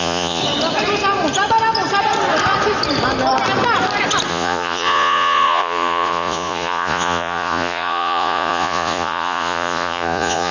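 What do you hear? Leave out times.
Futsal play on an indoor court: the ball being kicked and bouncing, with many short rising-and-falling squeaks typical of players' shoes on the sports floor.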